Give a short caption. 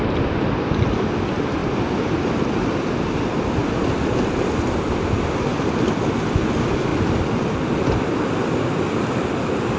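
Steady rush of a fast-flowing river churning past rocks, with wind buffeting the microphone.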